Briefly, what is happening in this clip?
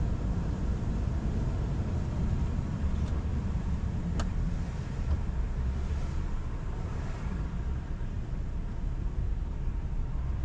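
Car driving on a wet road in the rain: a steady low rumble of engine and tyre noise, with a few brief hissing swells spread through.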